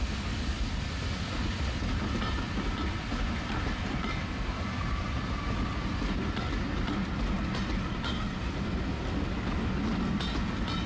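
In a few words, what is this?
steam train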